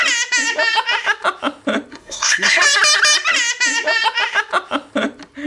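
Children's high-pitched laughter, joined by others, in two long fits: one at the start and another about two seconds in.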